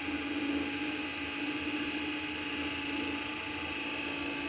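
Large compound-wound DC motor, rated for 220 V, running off 24 V from two batteries: a steady hum with a constant high-pitched whine over it.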